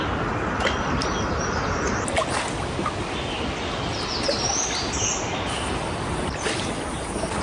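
Steady outdoor background noise with two sharp knocks, about two and a half and four and a half seconds in, and a few brief high bird chirps around four and a half to five and a half seconds in.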